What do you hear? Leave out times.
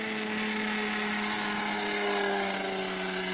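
Golf cart powered by a 550 cc Arctic Cat snowmobile engine, a two-stroke twin, running at high, steady revs.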